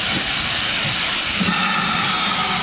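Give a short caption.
Steam locomotive letting off steam: a loud, steady hiss that changes abruptly a few times.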